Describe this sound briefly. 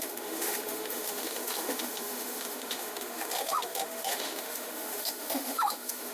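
A person eating a ripe, peeled mango held in the hands: wet mouth sounds of biting, sucking and chewing the soft flesh, a run of small clicks and smacks.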